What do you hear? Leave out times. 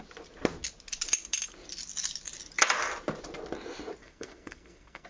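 Plastic shrink wrap being picked at and torn off a cardboard box: irregular crackling and crinkling with sharp clicks.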